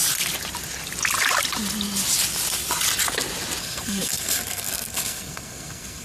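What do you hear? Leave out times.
Shallow paddy-field water sloshing and splashing in short, irregular bursts.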